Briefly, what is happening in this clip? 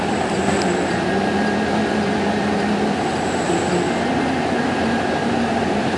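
Diesel engines of a self-propelled modular transporter's power pack units running steadily: a dense mechanical drone whose low tones waver slowly in pitch.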